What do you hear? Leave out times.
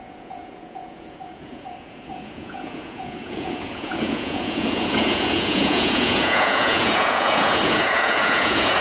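Japanese railway level-crossing alarm ringing in a steady repeating beat.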